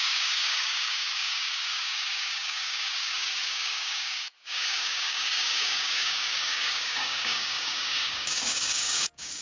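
Chopped onions sizzling in hot oil in a metal kadai, a steady frying hiss, with a metal spoon stirring them from about five seconds in. The sizzle cuts out briefly twice.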